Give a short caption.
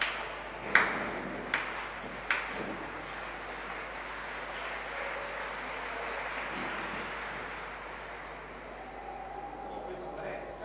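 Slow, steady rhythmic hand-clapping.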